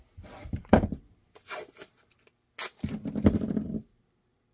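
Blue painter's tape being pulled, wrapped and pressed down by hand over a pistol mold: scattered crinkles and rubs, a sharp tick near three seconds in, then a longer, louder rasp lasting about a second.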